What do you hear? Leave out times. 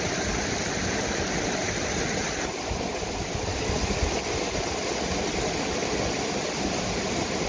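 Steady rushing of a shallow stream flowing over rocks.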